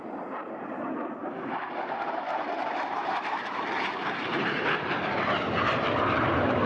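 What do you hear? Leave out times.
Jet noise from Blue Angels F/A-18 Hornets in an airshow display. It dips briefly.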